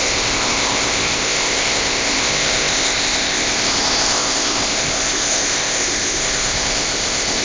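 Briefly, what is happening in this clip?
Pressure washer jet spraying onto a paved floor: a steady, unbroken hiss of high-pressure water.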